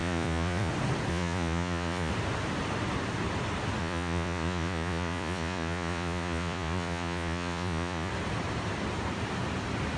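Rushing creek water pouring through rocky rapids in a narrow canyon, a steady full rush of whitewater. It fades out at the very end.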